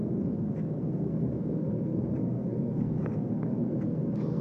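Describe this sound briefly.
Light aircraft's piston engine and propeller droning steadily in flight, heard inside the cockpit, with a few faint clicks.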